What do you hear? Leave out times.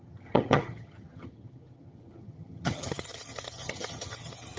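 Stick (shielded metal arc) welding on steel bar: a few sharp metal knocks.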